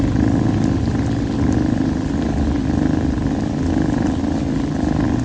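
Kitten purring: a soft, steady low rumble.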